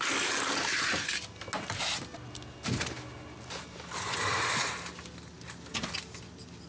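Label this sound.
electric ratchet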